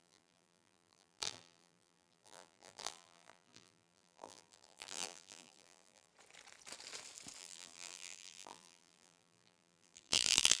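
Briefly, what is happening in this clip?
Unboxing a small cardboard product box and its plastic-bagged case parts: sharp clicks and knocks of card and plastic being handled.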